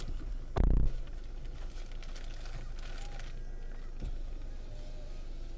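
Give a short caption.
Inside a car.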